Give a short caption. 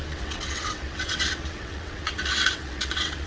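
Steady low machine hum with a few light clicks.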